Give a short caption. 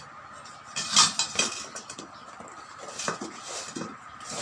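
Steel tyre levers clicking, knocking and scraping against a two-wheeler's wheel rim in irregular clusters as the tyre bead is pried off to get at the inner tube.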